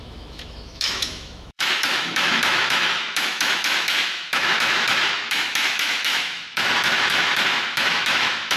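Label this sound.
hammer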